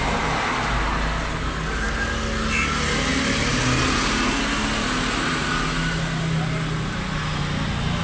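Steady low engine rumble of a motor vehicle running nearby, with faint voices in the background.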